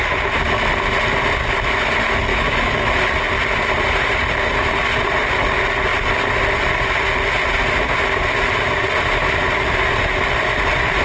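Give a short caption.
Motorcycle cruising steadily at highway speed, heard from the bike itself: a constant engine drone under loud wind noise on the camera microphone.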